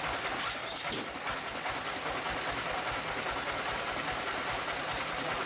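Sawmill band saw machinery running steadily with a dense, even mechanical noise, as a log is pushed along its carriage. A brief high-pitched squeal cuts through about half a second in.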